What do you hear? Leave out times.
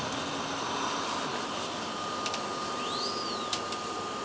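Steady rushing shop ambience.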